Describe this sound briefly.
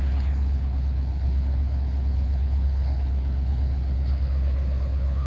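Big ride truck's engine running with a steady low rumble.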